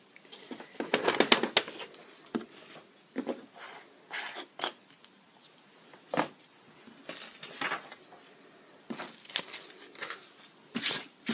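A sheet of paper card rustling as it is handled, with scattered soft taps and clicks from small objects on the desk.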